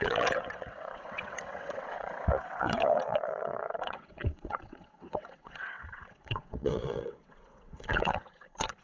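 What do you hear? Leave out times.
Underwater sound through an action-camera housing as a spearfisher ascends: water movement and gurgling.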